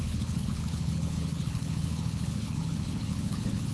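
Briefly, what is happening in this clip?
Vehicle driving through floodwater, heard from inside the cabin: a steady, loud low rumble of engine and water noise.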